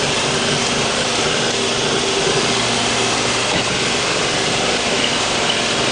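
Milling machine drilling metal blocks under a flood of coolant: a steady whirring hiss of the spindle and spraying coolant, with a faint hum underneath.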